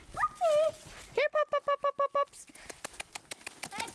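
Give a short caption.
Voices without words.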